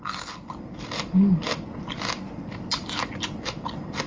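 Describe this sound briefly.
Raw celery stalk being bitten and chewed close to the microphone: a steady run of crisp, wet crunches and crackles.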